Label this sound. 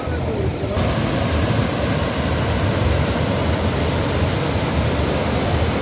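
waterfall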